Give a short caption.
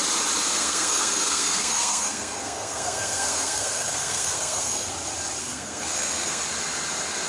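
Concorde's Olympus 593 turbojet engine running on a ground test rig: a steady jet rushing noise with a thin high whine that creeps slightly up in pitch.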